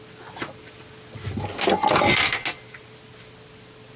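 Chainsaw centrifugal clutch being worked by hand: light clicks and a brief scraping clatter of its metal shoes and spring around the middle, over a faint steady hum.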